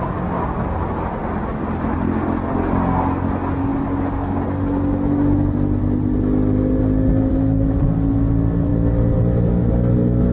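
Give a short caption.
Honda CB125R's 125 cc single-cylinder engine running through its stock exhaust while riding. The engine note climbs slowly under steady throttle.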